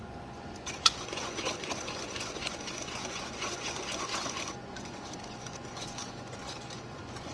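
Wire whisk beating a runny sugar-and-egg filling in a stainless steel mixing bowl: fast, rhythmic scraping and clinking of the wires against the metal, with a sharp clink about half a second in. The whisking gets quieter about four and a half seconds in.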